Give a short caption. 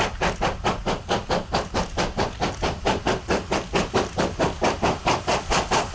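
South African Railways Class 25NC 4-8-4 steam locomotive working hard with a heavy freight train, its exhaust beats fast and even and growing louder as it approaches.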